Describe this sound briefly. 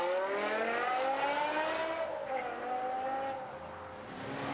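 BMW E60 M5's V10 engine revving up as the car accelerates away.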